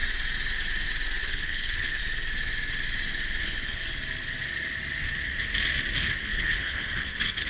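Helicopter turbine whine and rotor running at close range, steady, then easing a little as it lifts off and flies away near the end. A sharp click comes about seven and a half seconds in.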